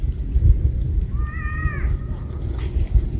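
A cat meowing: one drawn-out meow about a second in, falling off at its end, then shorter calls near the end, over a steady low rumble.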